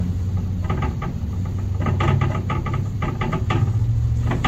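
Dry-erase marker writing on a whiteboard: a quick run of short, squeaky strokes, over a low steady hum.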